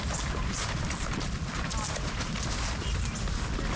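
Footsteps on a grass lawn, soft irregular thuds about two a second, over a low steady rumble.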